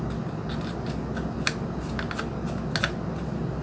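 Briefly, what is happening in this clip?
Small screwdriver clicking and scraping against the screws and plastic housing of an electric mosquito zapper, a few irregular sharp clicks over a steady low hum. The screws are stuck and not coming out easily.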